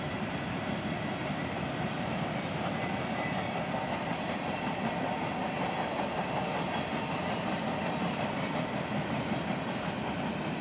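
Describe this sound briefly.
Freight train cars (boxcars, a lumber flatcar, covered hoppers) rolling past close by: a steady, loud rumble and rattle of steel wheels on the rails.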